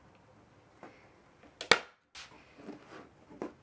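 Manual staple gun firing a staple through upholstery fabric into the wooden frame, a single sharp snap about two seconds in, with a few fainter clicks and knocks of handling around it.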